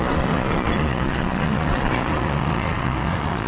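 Loud, steady street traffic noise, starting abruptly.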